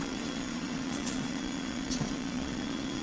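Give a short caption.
Steady whir of a cone calorimeter's exhaust blower running, with a steady low hum under it and a few faint clicks.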